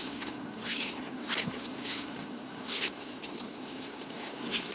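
Plastic bubble wrap rustling and crinkling in short irregular bursts as it is handled and pulled off a football helmet.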